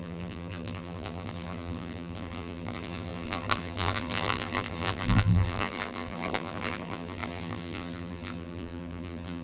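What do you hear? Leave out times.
Paper rustling and crinkling as hands handle a hand-made paper bag and paper cards on a wooden table.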